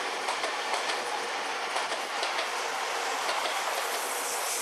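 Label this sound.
electric train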